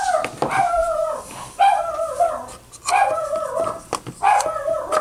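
A dog whining in a string of drawn-out calls, each about a second long and falling in pitch, repeating about every second and a half. The dog is agitated: "freaking out about something."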